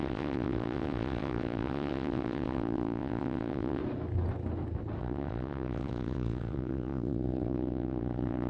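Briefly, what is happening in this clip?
Honda 400EX ATV's single-cylinder four-stroke engine running under way on a dirt trail, revs rising and falling with the throttle.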